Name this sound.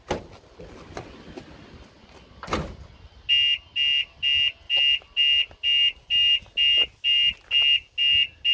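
car alarm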